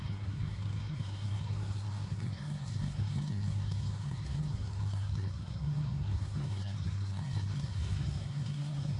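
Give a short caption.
Antique Farmall tractor engine running steadily under load as it pulls a weight-transfer sled down the track.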